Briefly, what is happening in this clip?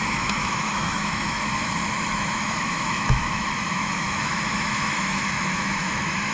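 Canister gas camp stove burner running steadily under a pot of water coming to the boil, a constant rushing hiss with a low hum, its tone shifting abruptly a few times.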